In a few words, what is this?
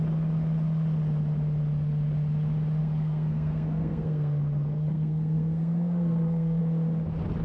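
outboard motor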